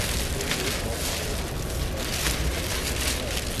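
Release liner being peeled off the pressure-sensitive adhesive of a self-adhered TPO roofing membrane, giving an irregular crackling, papery ripping, over steady background noise.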